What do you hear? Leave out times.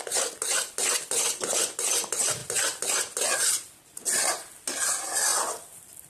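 A metal spatula scraping and stirring thick banana halwa in a stainless steel kadai.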